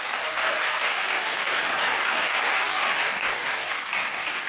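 Crowd applauding, a dense patter of many hands clapping that starts abruptly and fades out over the last second.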